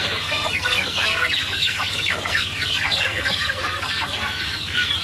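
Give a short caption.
A flock of chickens clucking and peeping continuously, many short high calls overlapping, as the birds crowd together feeding. A steady low hum runs underneath.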